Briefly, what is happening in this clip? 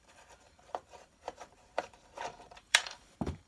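Irregular clicks, taps and knocks of a screwdriver and hands working at a stuck screw in the base of a Dr Nilco Fakir upright vacuum cleaner.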